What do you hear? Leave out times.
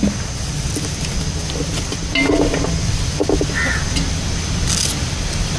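A small knife slicing boiled palmyra sprouts into a steel bowl, with faint clicks, over a low steady rumble. Short animal calls sound in the background several times.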